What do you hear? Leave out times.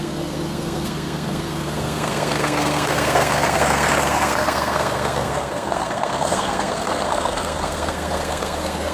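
A motor engine running steadily with a low hum.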